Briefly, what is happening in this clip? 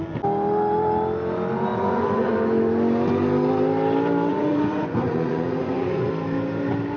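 Race car engines accelerating hard through the gears, one car after another: each engine note climbs in pitch and drops back at every upshift, and the notes overlap as the cars follow each other.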